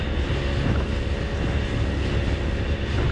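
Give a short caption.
Fishing boat's engine running steadily at cruising speed, with water rushing past the hull and faint knocks now and then.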